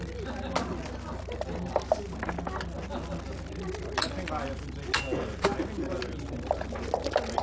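Backgammon checkers clicking on the board and against each other as they are moved and borne off. There are single sharp clicks every second or so, the loudest with a short ring about five seconds in, then a quick run of about five clicks near the end.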